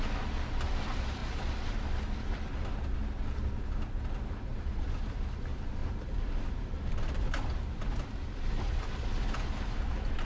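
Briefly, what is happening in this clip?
Inside a moving truck's cab: a steady low rumble of engine and road noise.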